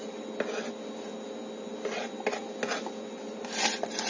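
A utensil scraping chopped tomato off a wooden cutting board into a plastic container, in a few short scrapes and taps, over a steady low hum.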